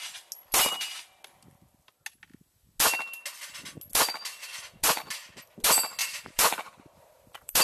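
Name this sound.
gunshot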